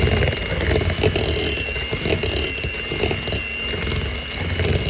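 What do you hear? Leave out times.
Electric stand mixer switched on.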